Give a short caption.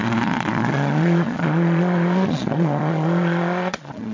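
Subaru Impreza STI rally car's turbocharged flat-four engine accelerating hard away, its pitch climbing and dropping through several gear changes.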